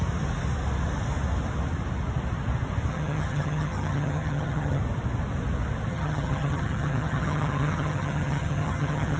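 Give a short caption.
Steady road traffic noise with a low rumble of idling engines.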